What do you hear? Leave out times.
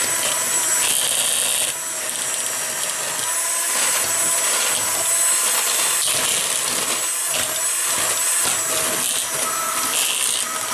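Electric hand mixer running steadily, its twin beaters beating butter, brown sugar and eggs into cake batter in a bowl.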